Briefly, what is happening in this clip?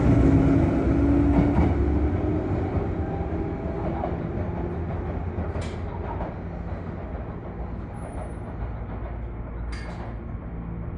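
Shinano Railway 115 series electric train standing with a steady hum.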